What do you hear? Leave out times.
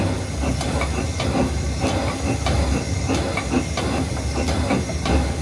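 Narrow-gauge steam locomotive working along the line: regular exhaust chuffs over a steady hiss of steam.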